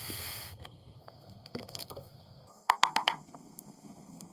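Hands handling a cardboard gift box and its card insert: a short rustling hiss at the start, a few light taps, then four quick sharp clicks about three seconds in.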